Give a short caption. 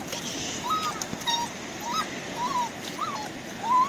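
A dog whimpering: about seven short high whines in a row, each rising and falling in pitch.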